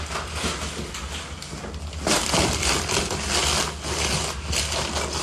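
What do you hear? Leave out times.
Plastic USPS mailer bag crinkling and rustling as it is handled close to the microphone.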